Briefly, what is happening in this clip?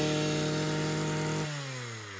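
Mitsubishi TL33 33cc two-stroke brush cutter engine idling.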